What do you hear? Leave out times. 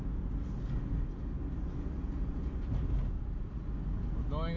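Steady low rumble of a car's engine and tyres heard from inside the cabin while driving.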